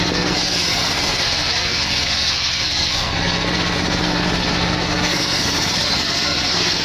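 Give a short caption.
Stationary single-cylinder diesel engine driving a large circular saw blade, running steadily with a low hum.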